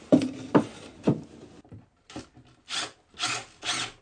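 Pieces of wood knocking three times against an OSB cabinet, then several short rubbing scrapes of an OSB drawer sliding on wooden runners as it is pushed in.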